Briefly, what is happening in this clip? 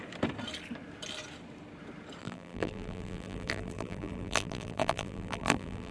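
Portable radio equipment being handled and connected: scattered clicks, clinks and knocks of metal and plastic parts.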